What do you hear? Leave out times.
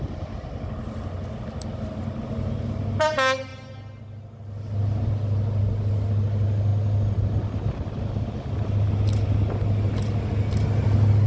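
Diesel engines of Class 43 HST power cars running with a steady low drone as the train departs.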